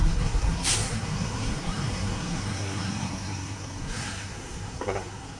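Flatbed tow truck's engine idling steadily, with two short hisses about one second and four seconds in and a brief pitched sound near the end.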